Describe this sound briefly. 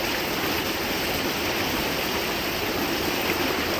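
Stream water rushing steadily, an even unbroken flow.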